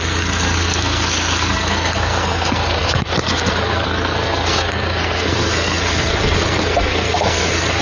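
A vehicle engine idling steadily with a low hum. A few sharp knocks come a little over two and a half seconds in, and two brief rising squeaks come a little past the middle.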